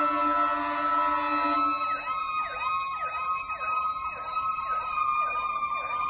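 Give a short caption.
Fire apparatus sirens on an emergency response, growing louder.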